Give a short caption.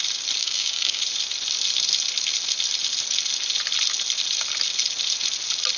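Underwater crackle.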